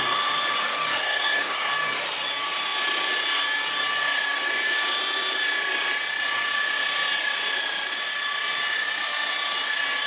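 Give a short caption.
Electric rotary polisher with a wool buffing pad running at a constant speed, its motor giving a steady whine while the pad rubs over the car's paintwork to polish it.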